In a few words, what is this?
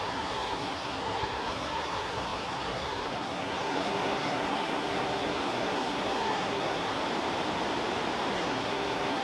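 river rapids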